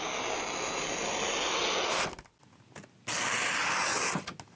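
A freshly sharpened vintage Marples chisel shaving slivers off the edge of a hand-held sheet of paper, a sharpness test. It gives a dry papery hiss lasting about two seconds, then a second, shorter slice about a second later.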